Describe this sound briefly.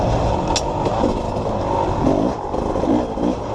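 Dirt bike engine heard from on board, revving up and dropping back again and again as the throttle is worked and gears change, with the clatter of the bike over rough ground.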